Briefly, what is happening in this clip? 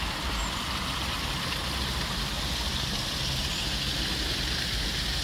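Steady rush of water running at a canal lock.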